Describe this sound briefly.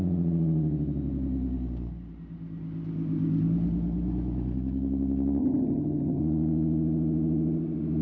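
Car exhaust note through a freshly fitted larger muffler on 3-inch pipe, recorded at the tailpipes while driving.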